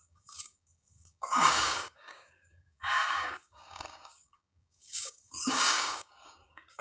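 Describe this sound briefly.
A man breathing hard through push-ups about 145 reps into a set of 200.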